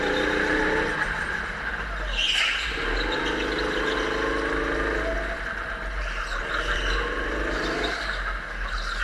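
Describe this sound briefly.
Go-kart engine heard from the driver's seat, its revs rising and falling again and again through the corners of a tight track.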